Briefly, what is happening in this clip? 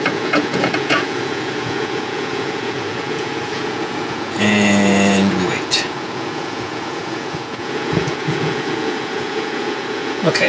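Steady mechanical hum from a fan or ventilation.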